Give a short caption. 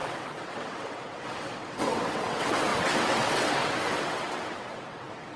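Pool water splashing as a swimmer sprints freestyle, arms churning the surface.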